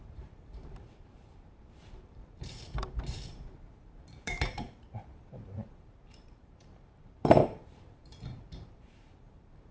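Metal hand tools clinking and rattling while the last spark plug is fitted into an engine cylinder head: scattered clicks in short clusters, with one sharp, loudest click about seven and a half seconds in.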